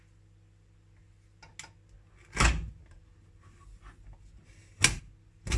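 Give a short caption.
Stainless-steel pressure cooker being opened: a few sharp metallic clanks and scrapes as its lid is worked loose and lifted.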